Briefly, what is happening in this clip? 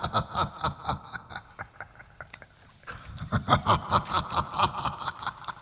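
A man laughing in two long bouts of rapid, pulsing laughter, with a short lull between them.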